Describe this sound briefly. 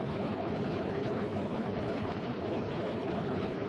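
Washington Metro subway train running, a steady even noise with no clear change.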